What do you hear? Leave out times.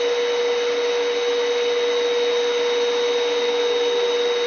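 Metal lathe running while turning a slender brass rod: a steady whine of fixed tones over a hiss.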